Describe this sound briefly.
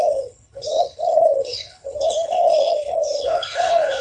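Many doves cooing almost without pause, their low coos repeating and overlapping, with short high chirps of small birds over them.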